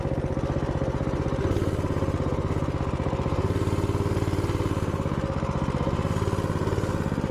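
Minibike's small engine running steadily as the bike is ridden along a trail.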